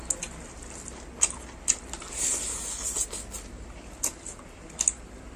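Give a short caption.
A person chewing food close to the microphone: moist chewing with many short crunches and clicks of the mouth.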